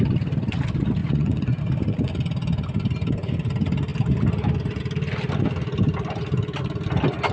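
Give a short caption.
Outrigger fishing boat's engine running at low speed.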